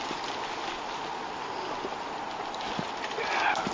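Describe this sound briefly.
Scattered light clicks and knocks of climbing gear and boots against a tree as a saddle hunter comes down his rope, over a faint steady outdoor background.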